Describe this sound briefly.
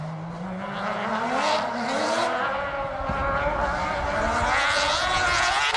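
Peugeot 205 Proto off-road rally car accelerating hard out of a turn on a dirt stage.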